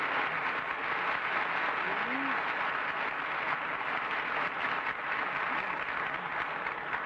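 Studio audience applauding steadily, easing off near the end, with a voice faintly heard through it.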